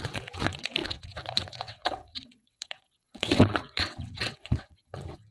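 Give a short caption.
Domestic cat chewing and crunching fried fish, picked up by a microphone right beside the plate.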